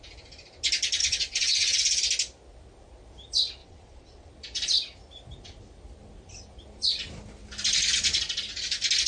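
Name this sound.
songbird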